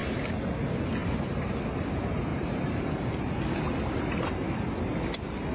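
Shallow floodwater sloshing and splashing as a person wades and dips a plastic basket into it, over a steady rumble of wind on the microphone. A single sharp click about five seconds in.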